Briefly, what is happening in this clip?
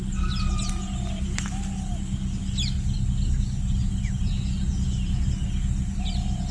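Outdoor ambience: birds giving short chirps and whistles over a steady low rumble.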